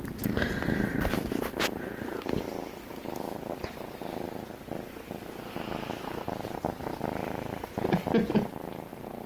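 A cat purring softly, close up, while it is stroked. A short louder noise comes about eight seconds in.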